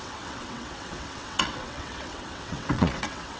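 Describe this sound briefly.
Pakoras deep-frying in hot oil in a steel pan, a steady sizzle.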